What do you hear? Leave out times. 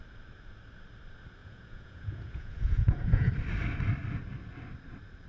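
Steady rushing background of river water around an aluminum fishing boat.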